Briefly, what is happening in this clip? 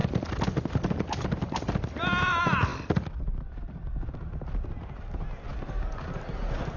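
Racehorses galloping, their hoofbeats drumming rapidly.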